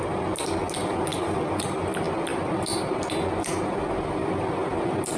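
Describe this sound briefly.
Wet mouth clicks and smacks of someone chewing soft banana with chocolate sauce close to the microphone, coming in quick clusters, over a steady low background hum.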